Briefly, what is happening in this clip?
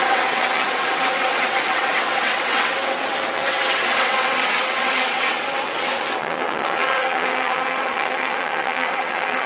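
JF 92Z10 tractor-mounted forage harvester chopping standing corn stalks, driven off the tractor's power take-off, with the tractor engine running under load. A steady, even whir of the cutting rotor and blower runs over the engine, with no break in the chopping.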